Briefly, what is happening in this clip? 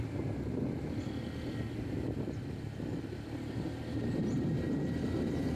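Motor scooter engine running at riding speed under steady wind and road rush. The engine note swells and eases off a few times with the throttle.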